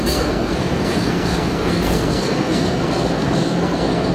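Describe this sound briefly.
R68A subway train pulling out of the station into the tunnel.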